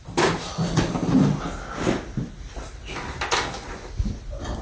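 Scattered clicks and knocks of hands working the mechanism of a Gamewell fire alarm gong and indicator unit, at irregular intervals, with no bell ringing.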